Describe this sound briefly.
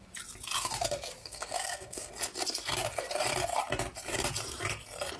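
Crushed ice being chewed and crunched between the teeth: rapid, closely spaced crunches with a few short pauses.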